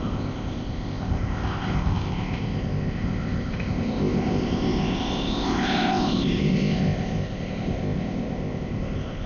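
A passing engine: its hum swells for several seconds, peaks a little past the middle, then fades, dropping in pitch as it goes by.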